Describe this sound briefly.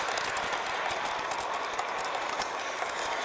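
Snow and ice crunching and scraping: a steady crackle made of many small clicks, with no break in it.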